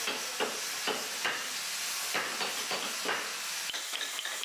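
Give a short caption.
A small high-speed rotary carving tool with a burr grinds the wood with a steady high whine.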